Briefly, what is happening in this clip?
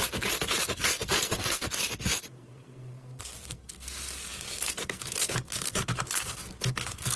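Slime being handled by hand, pressed, stretched and squished.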